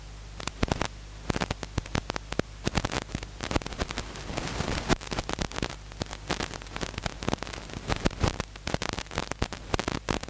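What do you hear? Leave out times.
Crackling static over a steady low electrical hum.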